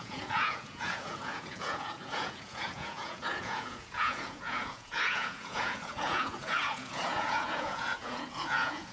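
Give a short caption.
A troop of macaques fighting: a continuous commotion of many overlapping shrill calls and screams.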